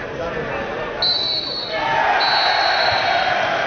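Referee's whistle blown in long blasts, a short one about a second in and a longer one after a brief gap, over crowd chatter: the full-time whistle.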